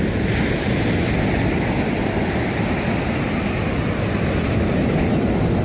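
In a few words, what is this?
ocean surf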